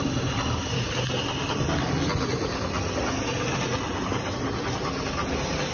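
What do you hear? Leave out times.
Single-disc rotary floor machine running steadily, its brush scrubbing a shampoo-foamed rug.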